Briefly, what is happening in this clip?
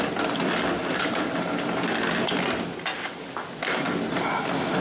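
Carette Gauge 1 tinplate live-steam locomotive and its tinplate coaches running on the track.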